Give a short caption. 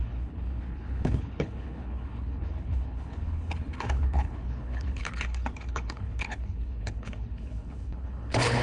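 A few faint clicks and knocks of handling.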